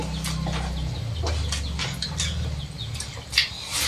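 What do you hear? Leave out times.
Eating by hand from steel plates: rice being mixed and scooped, with chewing and scattered small clicks and clinks of fingers and a steel tumbler on metal, over a steady low hum.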